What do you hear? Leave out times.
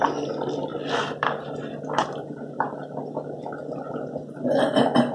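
Spiced minced mutton squelching wetly as a hand squeezes and kneads it in a plastic bowl, shaping meatballs. A few sharp clicks come through over a steady low hum.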